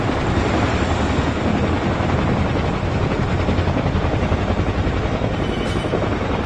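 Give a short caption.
CH-47 Chinook tandem-rotor helicopter flying in low and descending, its rotors and turbine engines making a loud, steady chopping noise.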